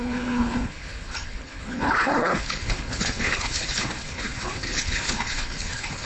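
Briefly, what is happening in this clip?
Two tabby cats in a fight standoff, yowling.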